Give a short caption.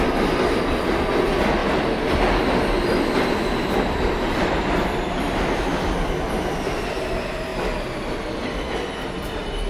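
R46 subway train pulling into an underground station.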